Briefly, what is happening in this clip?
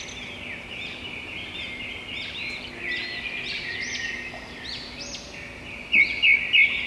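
Birds chirping and singing in short, repeated phrases.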